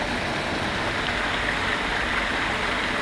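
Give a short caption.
Steady rush of running water, splashing without pause.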